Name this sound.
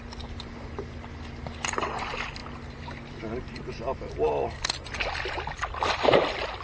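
water splashing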